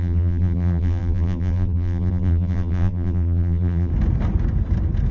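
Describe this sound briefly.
A car's steady low rumble of engine and road noise while driving, heard from inside the cabin.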